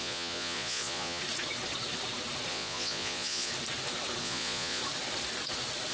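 Cooking oil sizzling faintly in a hot frying pan as raw gyoza dumplings are set into it, with a few sharp pops and crackles, the loudest about a second in, around three and a half seconds in, and near the end.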